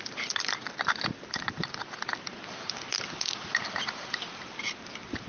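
Small stones and decorative pebbles clicking and clinking against each other as they are set by hand into a gravel bed, in irregular sharp clicks with one louder knock about three seconds in.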